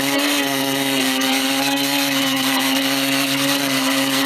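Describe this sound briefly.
Stihl MS 880 two-stroke chainsaw with a long 105 cm bar, mounted in a chainsaw mill and ripping lengthwise through an oak log. The engine holds steady high revs under load, its pitch wavering slightly a few times as the cut loads it.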